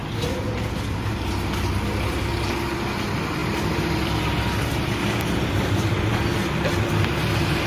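A steady low rumble with a faint steady hum from a running motor.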